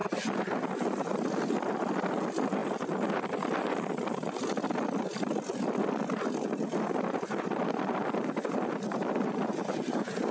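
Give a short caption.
Steady rushing wind on the microphone mixed with motorcycle engine and road noise during a ride.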